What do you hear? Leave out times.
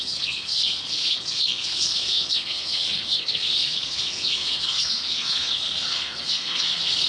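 Several small songbirds chirping and twittering together: a dense, unbroken chorus of quick, high, mostly down-slurred chirps.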